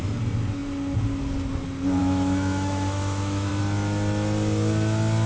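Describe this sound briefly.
Naturally aspirated flat-six engine of a Porsche Cayman 981 race car, heard from inside the cabin, pulling hard and rising in pitch through the gears.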